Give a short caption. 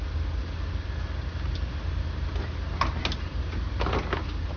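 Scattered clicks and clunks of a radiator cooling fan and its plastic shroud being worked loose and lifted out of a car's engine bay.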